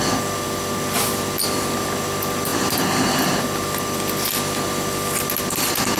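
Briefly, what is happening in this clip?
Small clicks and light scraping of ballpoint pen parts being handled: a refill and spring are slid into a metal barrel and the plastic front section is fitted on. There are a few sharp ticks.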